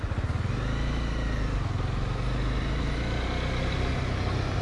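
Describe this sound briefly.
Honda CB300R's single-cylinder engine running steadily while riding, with a heavy low rumble.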